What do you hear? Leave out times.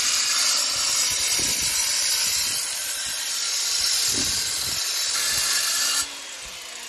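Handheld electric power tool cutting into old concrete foundation in a pit.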